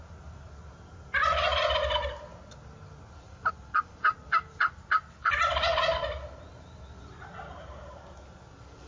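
Wild turkey gobbler gobbling loud and close, then a quick run of about seven sharp turkey clucks, answered at once by a second loud gobble; a fainter gobble follows near the end.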